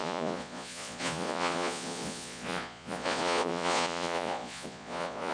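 Cardboard packaging and moulded pulp inserts scraping, with plastic wrapping rustling, as a carpet washer is slid out of its box. The sound comes in several uneven bursts.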